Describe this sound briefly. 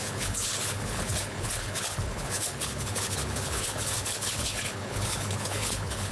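Expanded polystyrene foam insulation being worked loose and pulled off a stainless-steel water heater tank: foam rubbing and squeaking against foam and metal, with many short scrapes and knocks, over a steady low hum.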